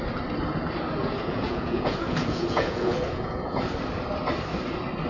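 Electric suburban local train (EMU) passing close by: a steady rumble of wheels on the rails, broken by repeated sharp clacks as the wheels run over rail joints.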